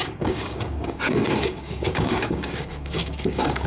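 Cardboard toy box being opened by hand, its flaps pulled open and a plastic toy slid out: a run of irregular cardboard scrapes, rustles and knocks, loudest a little over a second in and again near the end.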